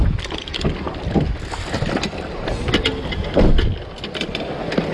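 Wind buffeting the microphone, with scattered clicks and knocks as fishing gear is handled in a car's open boot, and a louder thump about three seconds in.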